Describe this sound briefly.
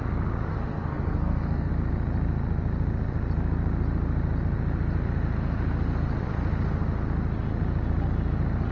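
Steady roadside traffic noise over a low, even engine hum.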